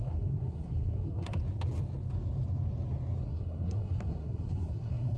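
Steady low rumble inside a Dacia Duster's cabin as it drives on a wet road in the rain, with a few short sharp ticks about one and a half seconds in.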